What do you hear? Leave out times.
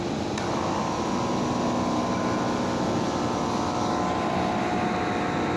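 Small DC motor spinning a synchronous motor in a homemade generator, running with a steady whirring hum.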